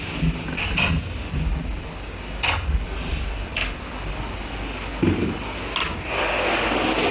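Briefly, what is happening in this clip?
Room noise.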